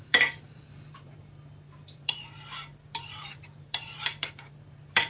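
Metal spoon stirring thick yogurt in a ceramic bowl, scraping against the bowl in short strokes, with a sharp clink against the rim at the start and another near the end.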